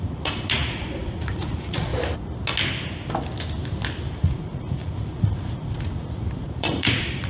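Snooker balls being played: three pairs of sharp clacks a few seconds apart, the cue tip striking the cue ball and the cue ball hitting an object ball, each with a short ring in the hall.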